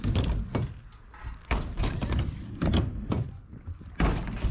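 Inline skate wheels rolling over a skatepark ramp with a run of sharp knocks and thuds as the skater pumps the quarter pipe. A heavy thud about four seconds in comes as he lands out of a spinning air.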